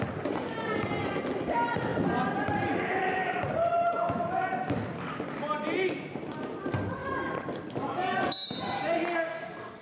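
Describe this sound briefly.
Live basketball game in a gym: the ball thudding as it is dribbled on the court floor, with players and spectators calling and shouting over one another throughout.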